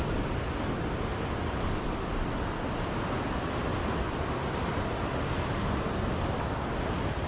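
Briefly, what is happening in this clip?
Rough sea surf breaking and washing over coastal rocks, a steady rushing noise with a heavy low rumble, with wind on the microphone.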